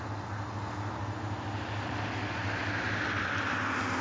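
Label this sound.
freight train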